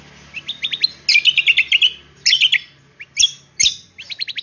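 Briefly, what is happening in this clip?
Caged kecial kombo songbird singing in repeated bursts.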